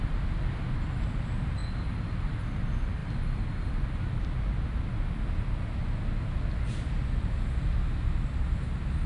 赤土崎公園, Hsinchu City - City Ambiences
Off hours, in the park, traffic sound, City Ambiences, Binaural recordings, Sony PCM D100+ Soundman OKM II
East District, Hsinchu City, Taiwan